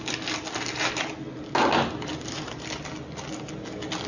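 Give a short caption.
Small robot-kit parts being unpacked from a plastic bag: plastic crinkling, with light clicks and clinks as parts are handled and set down on a table.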